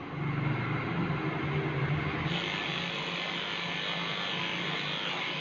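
Cordless electric pet hair clipper buzzing steadily as it shaves the body coat of a small dog; the sound turns brighter and hissier about two and a half seconds in.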